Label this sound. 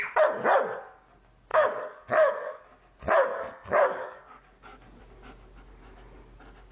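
dog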